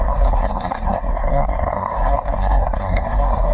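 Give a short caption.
Polaris RZR 1000 side-by-side's parallel-twin engine running at a steady drone as it drives along a shallow creek bed.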